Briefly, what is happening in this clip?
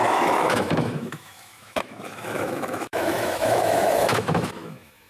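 Skateboard wheels rolling over rough asphalt and paving stones, with sharp clacks of the board popping and landing. It comes in several short stretches that cut off abruptly.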